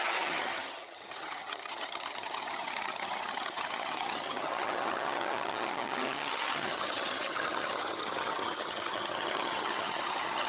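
Drag-racing engines at high revs during burnouts. One engine's note falls away about half a second in, another revs up and drops back around the middle, and loud steady engine noise follows.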